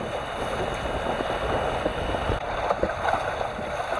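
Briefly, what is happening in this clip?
Water rushing and splashing along the hull of a small sailboat under way, with wind buffeting the microphone.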